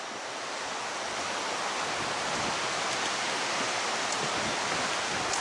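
Steady rushing wind noise, with faint footsteps on a wooden boardwalk.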